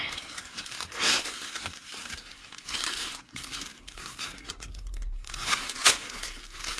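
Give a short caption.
Clear plastic packaging bag crinkling and rustling as it is handled and pulled open to take out a GPS antenna and its coiled cable, with a few sharp crackles.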